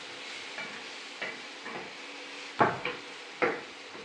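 Wooden spatula stirring food frying in a frying pan: a steady sizzle with a series of scrapes and knocks of the spatula against the pan, the loudest about two and a half seconds in.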